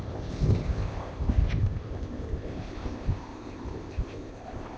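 Sea waves washing and sloshing over shoreline rocks, with wind buffeting the microphone.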